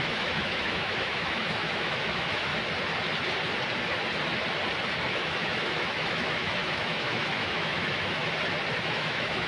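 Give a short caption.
Heavy rain pouring steadily onto flooded pavement and ground, an even, unbroken hiss of splashing drops.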